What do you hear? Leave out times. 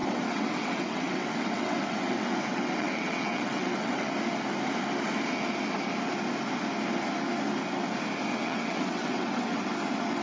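Diesel engine of heavy earth-moving machinery running steadily at a constant speed, an even drone with no revving.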